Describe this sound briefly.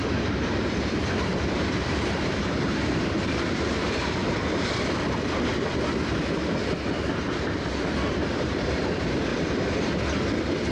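Freight train of CSX coal hopper cars rolling past close by: a steady, unbroken rumble of steel wheels on the rails.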